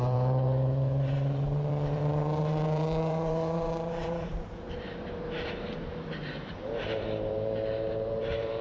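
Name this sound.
car engine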